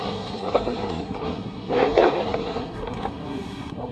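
Handheld vascular Doppler's speaker giving a steady hiss with a few brief swells and scraping as the probe is moved slowly through gel over the posterior tibial artery, searching for the pulse. No steady pulse signal comes through.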